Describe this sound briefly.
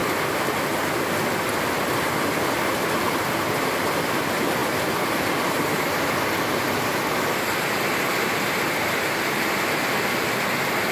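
Steady rain falling on trees and foliage, an even hiss without breaks or pauses.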